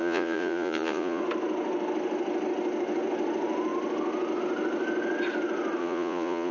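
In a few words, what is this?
siren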